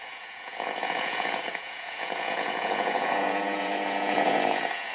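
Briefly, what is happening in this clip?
VEF Spidola 230-1 transistor radio giving out hiss and static from its speaker.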